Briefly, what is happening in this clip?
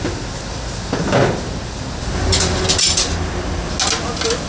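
Kitchenware clattering as it is handled: irregular sharp knocks and clacks, some in quick pairs, over a low steady hum.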